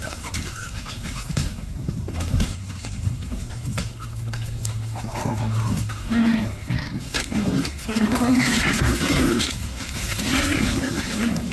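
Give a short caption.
Seven-week-old puggle puppies playing together.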